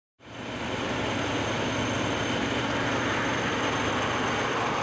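Heavy work vehicles' diesel engines running steadily, a low engine drone under a broad rushing noise that fades in about half a second in.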